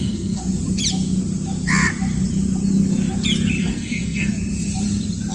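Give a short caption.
Birds calling outdoors, a handful of short scattered calls, over a low steady hum and a faint regular ticking.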